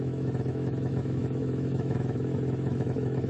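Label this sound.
motorcycle exhaust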